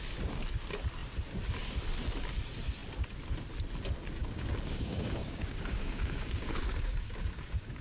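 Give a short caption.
Wind buffeting the chest-mounted action camera's microphone as a mountain bike rolls fast down rocky dirt singletrack, with a steady rumble of tyres on dirt and frequent knocks and rattles from the bike over rocks and roots.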